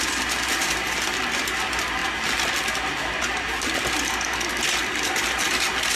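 Aluminium foil crinkling and rustling as it is peeled back off a baking pan, with scattered sharp crackles.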